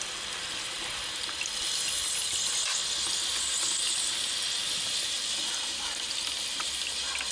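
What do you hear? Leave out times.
Water running in through a toilet-cistern float valve into a plastic tub, with the float down and the valve open: a steady hiss of inflow.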